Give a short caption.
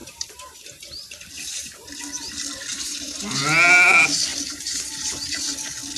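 Cow being hand-milked into a steel pot: streams of milk hiss into the pot with each squeeze in a repeating rhythm.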